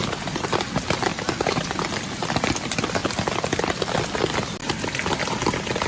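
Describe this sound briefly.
Eggs sizzling and crackling in a frying pan over a wood fire, with a few sharp pops.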